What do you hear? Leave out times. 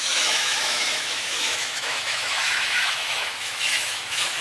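Water jet from a portable 12V pump's spray gun hissing as it hits a foam-covered scooter and rinses the snow foam off.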